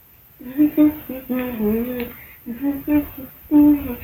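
A young woman humming a tune without words, in short phrases with small rises and falls in pitch, starting about half a second in.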